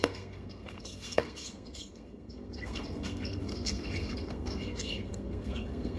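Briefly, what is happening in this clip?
Ringneck parakeet's beak tapping and nibbling at the recording phone, a run of small sharp clicks, mixed with short bird chirps.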